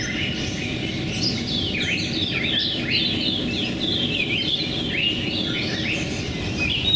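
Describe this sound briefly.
A dense chorus of small birds chirping, many short calls overlapping, over a low steady background rumble.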